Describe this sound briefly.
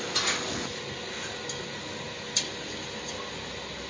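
TIG welding on a stainless exhaust pipe: a steady hiss.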